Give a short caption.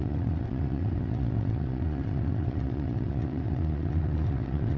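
Steady road and engine rumble inside a car's cabin while cruising on a freeway.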